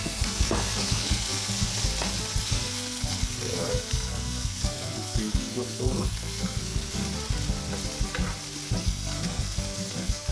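Sausages and pancakes frying in a NuWave Medley XL electric skillet with the lid off: a loud, steady sizzle. A spatula scrapes and taps lightly a few times as pancakes are turned.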